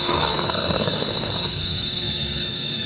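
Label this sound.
skateboard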